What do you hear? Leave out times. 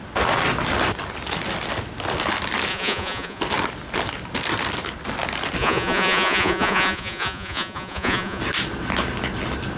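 White plastic mailer bag crinkling and rustling as it is handled and opened.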